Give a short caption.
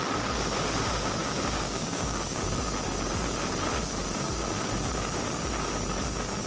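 Aluminium stovetop pressure cooker's weighted whistle lifting and venting steam.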